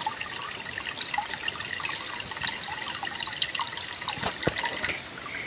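Outdoor ambience dominated by a steady, high-pitched insect buzz, with faint scattered ticks and a soft knock about four and a half seconds in.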